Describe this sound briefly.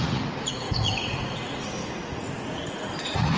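Volleyball match in a large hall.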